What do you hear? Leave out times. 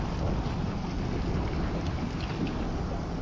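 Steady wind buffeting the microphone over water washing around a small fishing boat, with a few faint ticks.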